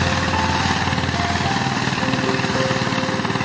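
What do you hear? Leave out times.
Small engine of a mini rice thresher running steadily, driving the threshing drum while sheaves of rice are held against it.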